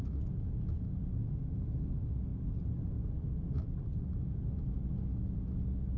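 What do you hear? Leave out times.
Car driving along a road: a steady low drone of engine and tyre noise.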